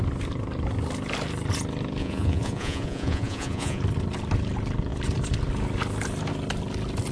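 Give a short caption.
Motorised outrigger boat's engine running steadily at a constant speed, with a few short knocks and splashes over it.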